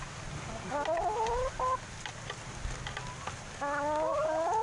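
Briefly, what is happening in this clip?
Brown laying hens in cages making short runs of rising and falling clucking calls several times, with sharp taps scattered between them as they peck at the feed trough.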